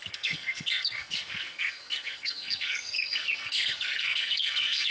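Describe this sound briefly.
A colony of purple martins calling at a gourd rack.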